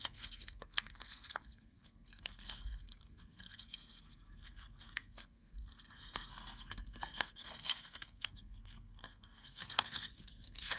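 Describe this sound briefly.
A small square of origami paper rustling and crackling as fingers fold and crease it. Many faint, crisp snaps and rustles run close together throughout.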